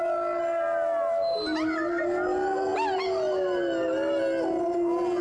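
Several dogs howling together: one long, steady howl held throughout, with other howls sliding up and down in pitch over it, more of them joining about one and a half seconds in.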